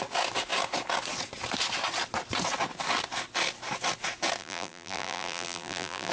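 Small scissors snipping through a vinyl rub-on transfer sheet in a quick run of short, irregular cuts, with a brief pause near the end.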